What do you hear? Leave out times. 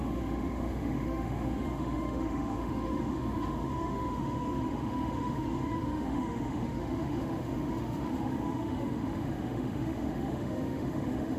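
Boeing 737 MAX 8's CFM LEAP-1B turbofan engines in climb, heard inside the cabin: a loud, steady rumble and rush with a whine on top.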